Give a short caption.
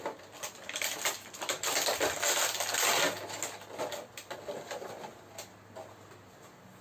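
Cardboard action-figure box and clear plastic packaging tray being handled and opened: scattered clicks and taps.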